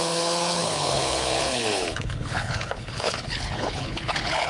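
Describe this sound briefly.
Chainsaw cutting into the crown of a felled coconut palm. The engine speed rises and falls again and again as the chain bites into the fibrous stem and eases off, with a few steadier stretches at full speed.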